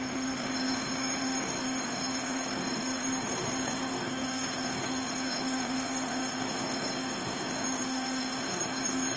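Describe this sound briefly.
Shunting freight train.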